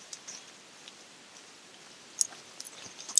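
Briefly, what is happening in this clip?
Footsteps crunching on dry leaves along a dirt trail, an irregular patter of small crackles.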